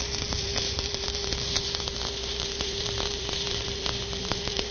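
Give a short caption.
Stick-welding arc on pipe, a 7018 electrode burning at 85 amps, crackling steadily and evenly as the bead is run up the pipe. A steady hum runs under the crackle.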